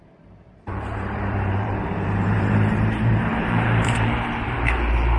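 Steady car and road noise with a low engine hum, starting suddenly about a second in after a quiet moment.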